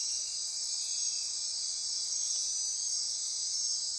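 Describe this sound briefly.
Dense night-time chorus of tropical rainforest insects: a steady, shrill trilling.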